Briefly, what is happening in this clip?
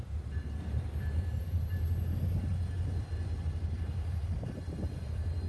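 CSX double-stack intermodal freight train passing close by: a steady low rumble of wheels on rail, with scattered clanks from the railcars.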